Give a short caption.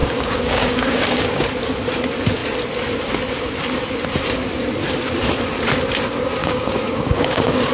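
Honeybee colony buzzing in a steady hum while its nest in a rock crevice is opened by hand. Scattered sharp clicks and knocks come over the hum.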